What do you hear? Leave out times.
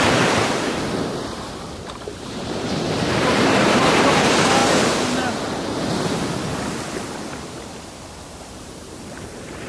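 Small surf breaking and washing up a sandy beach.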